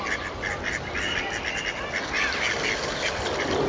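Mallards calling in a quick, continual run of short quacks, with splashing on the water near the end.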